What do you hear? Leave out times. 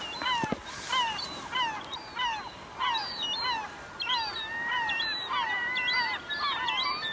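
A flock of geese honking, many short calls overlapping.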